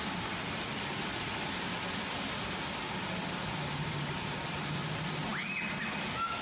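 Steady rushing background hiss with a faint low hum under it. About five and a half seconds in, a child's voice glides up into a short, high call.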